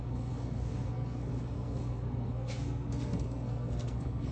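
A steady low hum with a few faint clicks about two and a half to four seconds in.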